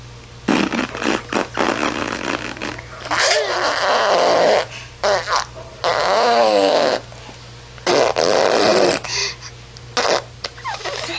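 Baby blowing raspberries (zerberts), a run of about six buzzing lip-and-tongue bursts, some brief and some about a second long. In the longer ones his voice sounds through, with a wavering pitch.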